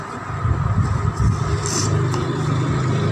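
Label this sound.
mechanical hum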